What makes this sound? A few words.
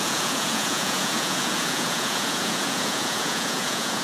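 stream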